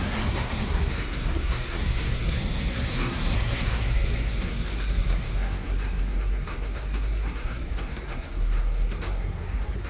Xinxing Rd., Beitou Dist., Taipei City - Rainy Day
Beitou District, Taipei City, Taiwan, 30 November 2012